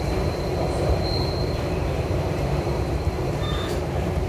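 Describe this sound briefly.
SEPTA Broad Street Line subway train (Kawasaki B-IV cars) running through the tunnel: a steady low rumble of wheels on rail.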